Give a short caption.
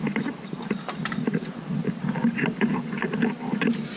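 Scattered clicks, knocks and rustles from a handheld camera being moved around.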